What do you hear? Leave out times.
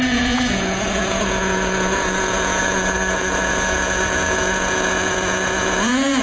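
HPI Savage nitro RC monster truck's small glow-fuel engine running at a steady note.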